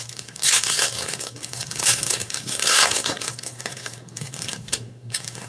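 A foil trading card pack being torn open and pulled apart by hand, the wrapper crinkling in a run of bursts, the loudest about a second apart early on and smaller ones near the end.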